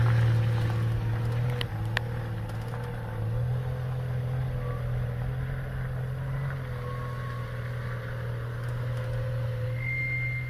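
Off-road 4x4 vehicle engine running steadily, with two sharp clicks about one and a half seconds in and a short high whistle near the end.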